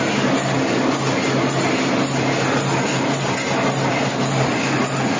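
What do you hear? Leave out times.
Heidelberg offset printing press running steadily.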